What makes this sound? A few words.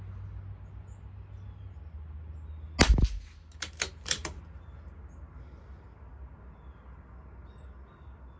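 rifle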